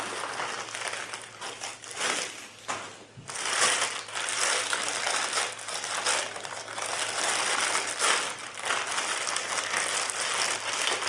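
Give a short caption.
Bubble wrap and a thin plastic bag crinkling and rustling steadily as they are pulled off a rifle scope by hand.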